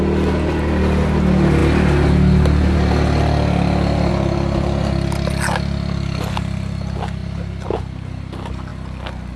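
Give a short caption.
Close-miked chewing and biting of seafood and raw vegetables.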